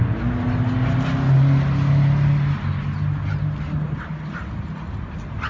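Dogs playing rough, with low play-growling and a few short barks.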